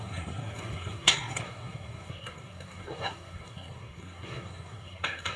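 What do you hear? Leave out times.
A rose-ringed parakeet moving about on a wooden bench, making about six scattered sharp taps on the wood over a steady low hum.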